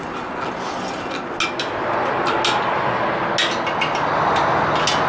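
Combination wrench clinking on a steel bolt and bracket as nuts are turned down on a rocking chair's steel frame: about five sharp metallic clinks, roughly a second apart, over a steady low background noise.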